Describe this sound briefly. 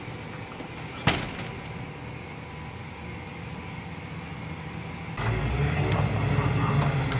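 A car running.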